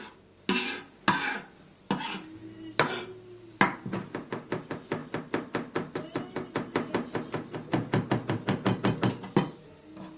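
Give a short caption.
Chef's knife mincing garlic on a wooden cutting board.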